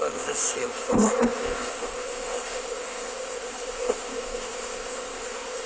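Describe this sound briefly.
Honeybees buzzing steadily around an open hive, a continuous even hum. A few brief knocks break it.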